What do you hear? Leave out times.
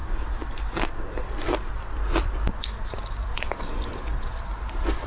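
Close-miked chewing of soft, powdery crushed ice: irregular crisp crunches at an uneven pace over a steady deep rumble.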